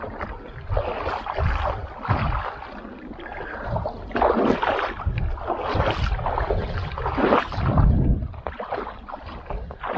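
River water splashing and swishing in irregular strokes, with wind rumbling on the microphone.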